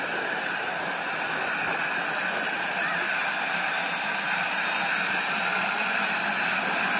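Eurocopter EC145 helicopter's twin turboshaft engines running with a steady whine as the main rotor turns slowly, getting gradually louder as the rotor spins up.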